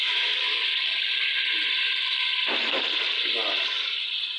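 Water poured into hot oil and roasting masala in a pressure cooker, which sizzles steadily and then dies down. A sharp clack near the end.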